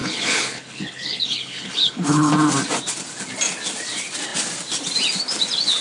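Ewe bleating over her newborn lamb: a low, wavering call about one and a half seconds in and a shorter one near the end.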